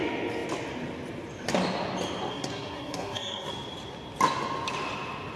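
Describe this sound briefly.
Badminton rally.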